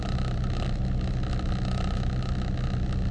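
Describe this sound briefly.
Piper PA-28 light aircraft's piston engine and propeller running at a steady cruise setting, a loud, even drone heard inside the cabin.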